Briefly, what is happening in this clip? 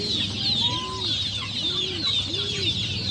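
A dense chorus of small birds chirping and peeping without a break.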